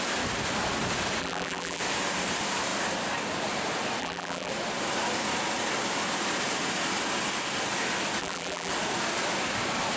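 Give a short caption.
Steady, even hiss of workshop background noise.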